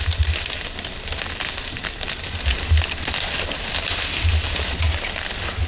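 African elephant feeding at close range: dry grass, leaves and twigs crackle and rustle with many sharp snaps as it pulls at the brush, the loudest snap about four seconds in.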